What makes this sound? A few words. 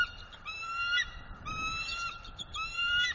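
bald eagle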